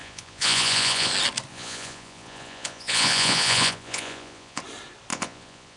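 Cordless impact driver driving a screw through a stainless steel strap bracket into a boat deck, in two bursts of about a second each, the second about three seconds in, with a few small clicks after.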